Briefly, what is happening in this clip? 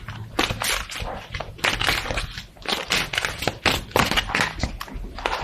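Tarot cards being handled as a card is drawn from the deck: a run of soft, irregular clicks and rustles of card stock.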